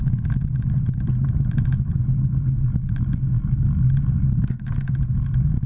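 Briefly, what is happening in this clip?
A mountain bike riding a dirt singletrack, heard through a bike-mounted action camera: a steady low rumble of wind buffeting and tyres on dirt, with scattered clicks and rattles as the bike goes over bumps.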